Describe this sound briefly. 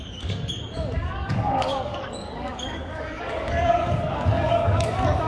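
A basketball being dribbled on a hardwood gym floor amid indistinct shouting from players and spectators, echoing in the gym.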